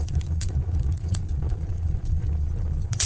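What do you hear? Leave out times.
Fireplace fire crackling: sharp, irregular pops and snaps, a few louder than the rest, over a steady low rumble of the flames.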